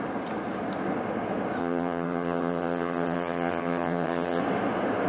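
Diesel freight locomotives running as they pull a train past, a steady engine rumble growing gradually louder as they approach, with a few faint clicks.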